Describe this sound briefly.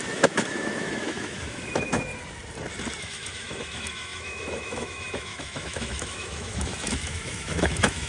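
Meepo Envy NLS 3 electric skateboard rolling fast over a concrete path: a steady roar from the wheels, with frequent clicks as they cross the pavement joints and a faint motor whine that rises and falls with speed.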